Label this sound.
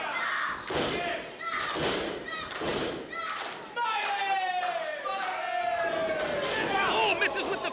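thud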